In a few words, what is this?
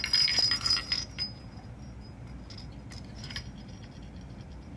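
cat toy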